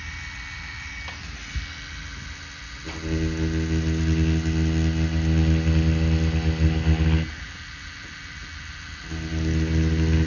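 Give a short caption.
Spectra Flux rotary tattoo pen machine running with a steady hum as it lines ink into orange peel.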